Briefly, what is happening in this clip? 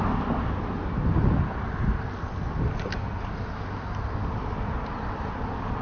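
Outdoor background noise: a low, uneven wind rumble on the microphone.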